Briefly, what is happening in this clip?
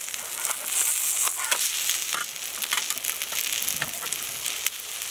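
An oyster, mushroom and onion omelette sizzling steadily in a non-stick frying pan on a portable gas stove.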